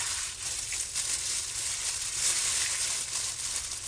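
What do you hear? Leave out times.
Thin disposable plastic gloves crinkling and wet raw chicken squelching as hands pull the skin off chicken thighs in a bowl, a continuous irregular crackling rustle.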